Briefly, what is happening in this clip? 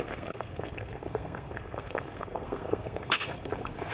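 Metal ladle clanking and scraping against an aluminium cooking pot as shredded coconut and bananas are stirred, with a handful of sharp clanks spread through.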